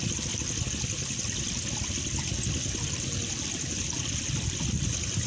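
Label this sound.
water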